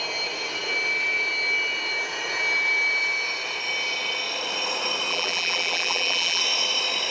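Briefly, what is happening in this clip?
Sukhoi Su-27P jet fighter's twin AL-31F turbofan engines running, a continuous rushing noise with several high whining tones that slowly drift up and down in pitch.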